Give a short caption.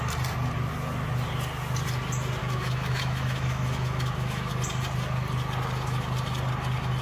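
Scattered small metallic clicks and taps from hand work on a VW transmission's mechatronic unit being fitted into place, over a steady low hum.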